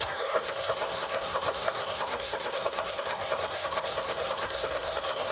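A Kohler mower engine cranked over by its electric starter, with a steady even rhythm and a steady whine, starting a moment in. It turns over without catching: no fuel is coming from the fuel pump, which the mechanic takes for a failed pump.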